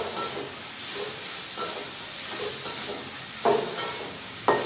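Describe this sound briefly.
Fried potato cubes and chilli spice paste sizzling in a wok while a metal spatula stirs them through, with sharp knocks of the spatula against the pan now and then.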